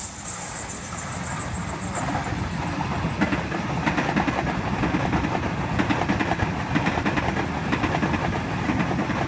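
An OSCAR H-set double-deck electric train passing and rolling away, with steady rolling noise and rapid clicking of wheels over the rail joints.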